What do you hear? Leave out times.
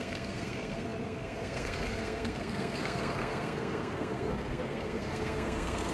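Fishing boat's engine and machinery running steadily, with wind and sea water washing along the hull.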